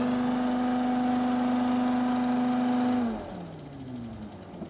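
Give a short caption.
Homebuilt DeLorean hovercraft's engine and ducted fan running steadily with a loud, even hum.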